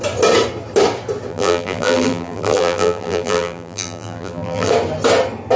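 Stainless steel kitchen vessels clanking, about a dozen irregular knocks and clinks of metal on metal as a steel plate and pot are handled.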